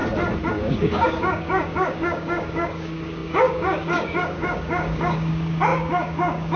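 Dogs barking and yipping in quick short yelps, one after another, over a steady low hum.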